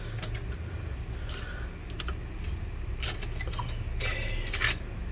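Wooden popsicle sticks being set down on a laptop's metal screen lid: a few light taps and clicks, with a short scraping rustle near the end.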